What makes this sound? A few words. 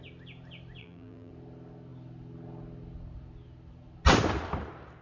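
shotgun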